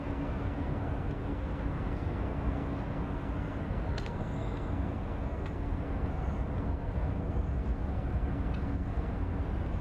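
Steady, loud low roar from a distant Airbus A320-200 on final approach and touchdown, heavily mixed with wind rumble on the microphone. A faint steady hum runs underneath, and faint short high chirps repeat through the middle.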